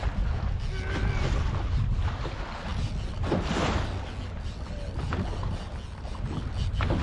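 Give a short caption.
Wind rushing on the microphone over the sound of a small boat trolling through waves.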